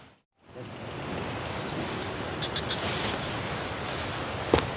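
Steady high-pitched chirring of insects, with rustling footsteps through grass and crops and one sharp knock near the end. The sound drops out completely for a moment just after the start.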